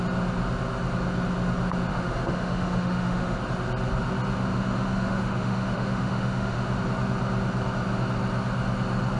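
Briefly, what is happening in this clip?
Steady electric motor hum with a fan-like hiss, and a couple of faint clicks.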